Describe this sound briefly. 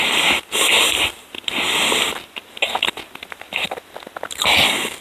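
Heavy breathing through the nose close to the microphone while chewing a mouthful of hamburger, with breaths coming in irregular runs and short wet mouth clicks and smacks between them.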